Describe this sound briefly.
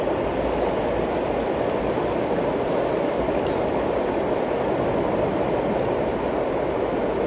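Steady, even rush of flowing river water.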